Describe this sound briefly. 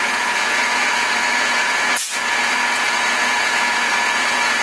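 Bridgeport milling machine running steadily with a prominent whine.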